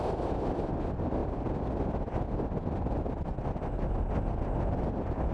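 Steady wind rush buffeting the microphone at downhill longboarding speed, mixed with the rumble of skateboard wheels rolling over the asphalt.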